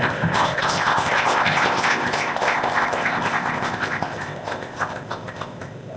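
Audience applauding, many hands clapping together; the applause starts about half a second in and dies away toward the end.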